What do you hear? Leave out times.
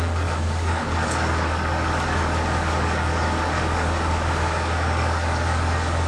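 Race car engine heard from inside the cockpit, cruising at steady low revs.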